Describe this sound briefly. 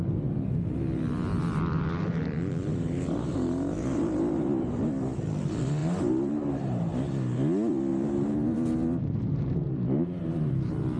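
MX2 motocross bike engine revving hard and easing off over and over as the rider works the throttle and gears.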